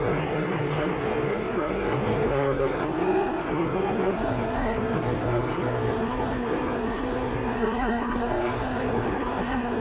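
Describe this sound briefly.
Electric brushless motor and propeller of a radio-controlled BD-5 model plane in flight.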